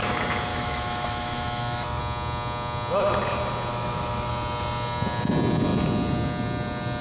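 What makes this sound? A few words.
hum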